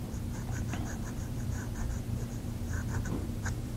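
Soft extra-fine nib of a Pilot Metal Falcon fountain pen scratching faintly across Rhodia paper as a word is written in cursive, in a quick run of short strokes.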